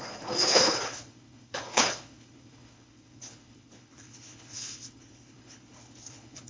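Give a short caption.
Metal engine casting clattering and knocking as it is handled and set down in a cardboard box.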